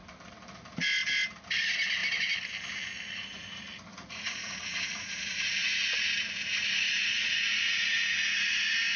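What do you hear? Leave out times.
A diecast Mini Cooper toy's built-in sound chip, triggered by pressing the roof, playing an engine start and revving effect through a tiny tinny speaker.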